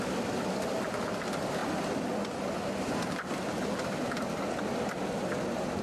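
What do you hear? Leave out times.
Heavy downpour of large raindrops, a steady rush of rain dotted with many sharp ticks of drops striking.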